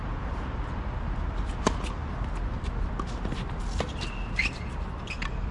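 Tennis play on a court: sharp ball strikes about 2 s and 4.3 s in, with smaller knocks, footsteps and a brief squeak near the second strike, over a steady low rumble.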